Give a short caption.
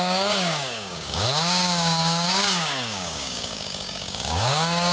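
Two-stroke chainsaw cutting branches.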